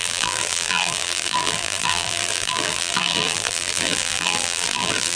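Chili bean paste and spicy braising sauce frying in hot oil with a steady sizzle, while a spatula stir-fries and scrapes the pan in strokes about every half second.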